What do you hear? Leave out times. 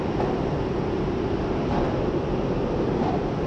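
ChS7 twin-section electric locomotive rolling slowly past as it arrives with a passenger train: a steady rumble with a few faint clicks.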